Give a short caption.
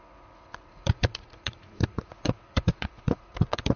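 Typing on a computer keyboard.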